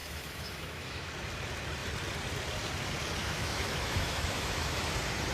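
A steady rushing noise that grows gradually louder.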